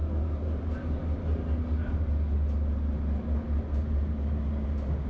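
Light rail tram running, heard from on board: a steady low rumble with a faint steady hum above it.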